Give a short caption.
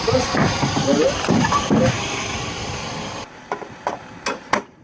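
Indistinct men's voices over busy background noise, with a few hard knocks as the wooden deck slats are pushed into place overhead.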